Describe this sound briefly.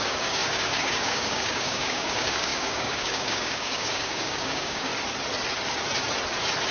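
Torrential rain pouring down steadily: an even, unbroken hiss of heavy rainfall.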